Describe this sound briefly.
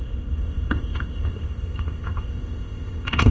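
Scattered small metallic clicks and knocks as greased gears and bearings are pressed into place inside the opened housing of a Bafang M620 mid-drive e-bike motor, over a steady low hum.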